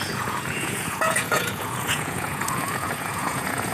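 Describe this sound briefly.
Metal spoon and spatula clinking against a steel kadai as fried brinjal is scraped into a fish curry and stirred. A handful of sharp metal clinks.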